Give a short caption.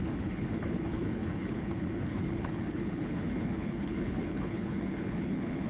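Steady engine and airflow rumble inside a jet airliner's cabin as it lands, the noise carrying on unbroken through touchdown and the roll along the runway.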